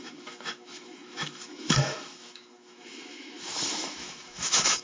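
Workshop handling noises: a sharp knock about two seconds in, a short rubbing hiss a little later, and a few light clicks near the end, over a faint steady hum.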